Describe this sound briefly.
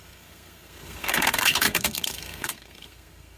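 Car tyre rolling over plastic objects on asphalt and crushing them.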